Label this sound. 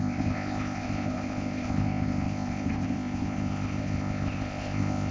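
UTV engine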